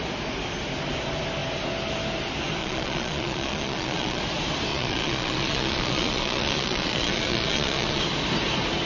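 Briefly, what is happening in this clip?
Eight-colour unit-type flexo printing press running at speed: a steady, even mechanical rumble and hiss from the print units and web rollers, with a faint thin whine now and then.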